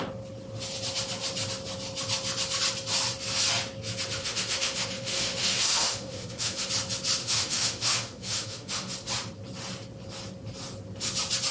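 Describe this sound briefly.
A paintbrush scrubbing paint onto a large canvas in quick back-and-forth strokes.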